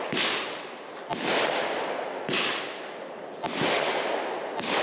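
Aerial fireworks going off overhead: five sharp bangs a little over a second apart, each trailed by a fading hiss.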